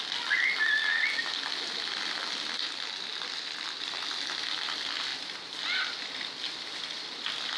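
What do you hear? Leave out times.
Heavy rain falling on a concrete rooftop, a steady hiss, with a stream of water from a roof drain spout splashing onto the floor.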